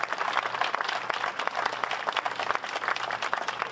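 Audience applauding, many hands clapping steadily, greeting the unveiling of a sculpture.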